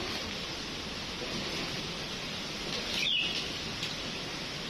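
A bird gives one short, falling call a little over three seconds in, over a steady high outdoor hiss.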